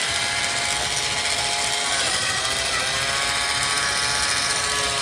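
Battery-operated toy space rocket's small electric motor whirring steadily while the toy is held, its drive wheels spinning freely.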